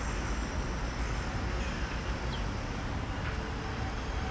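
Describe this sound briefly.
Steady low rumble of city traffic, with faint high bird chirps now and then.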